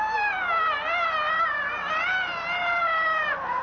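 One person's long, high-pitched, wavering scream, stopping about three and a half seconds in: the cathartic screaming phase of dynamic meditation.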